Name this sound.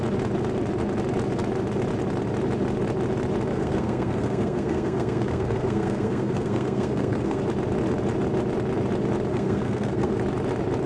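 car engine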